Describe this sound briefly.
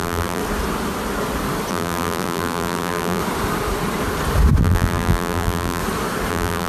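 Steady hum of a honey bee colony around an open hive, with bees on the frame held out of the box.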